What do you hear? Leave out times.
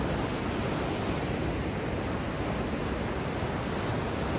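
Breaking wave in a Wavegarden wave pool: whitewater churning and rushing across the pool in a steady hiss.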